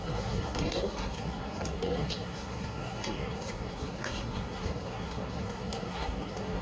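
Eating rice and curry by hand: scattered wet mouth clicks and chewing, with fingers working sticky rice, and a few low thumps near the end.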